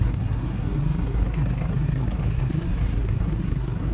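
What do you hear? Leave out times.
A vehicle engine running steadily, with a constant low hum.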